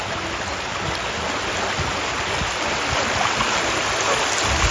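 Steady rush of flowing river water, with irregular low rumbles that grow near the end.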